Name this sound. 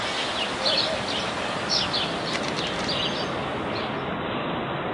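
bird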